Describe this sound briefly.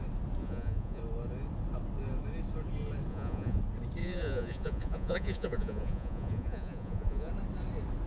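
Steady road and engine rumble inside a moving car's cabin, with voices talking over it throughout.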